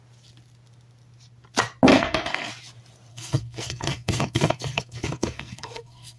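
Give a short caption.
Plastic screw cap on a jug of Ajax liquid laundry detergent twisted open by a gloved hand.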